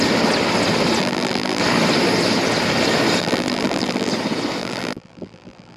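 Helicopter running loud and steady on the pad, rotor and turbine noise mixed with the rush of the rotor wash. It cuts off suddenly about five seconds in, leaving a low background with a few faint knocks.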